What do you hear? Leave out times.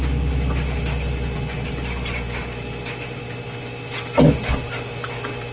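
Tableware sounds while eating by hand: a few sharp clinks and knocks on a plate and bowl.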